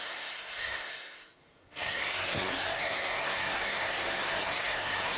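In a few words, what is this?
power drill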